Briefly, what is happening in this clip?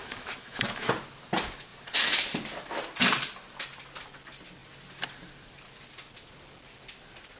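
Irregular knocks and clicks of someone moving about on an old wooden floor with a handheld camera.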